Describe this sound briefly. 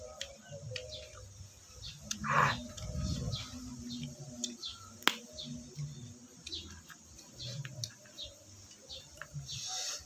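Dry tamarind pods being cracked and peeled by hand and eaten: a steady run of sharp crackles and clicks from the brittle shells.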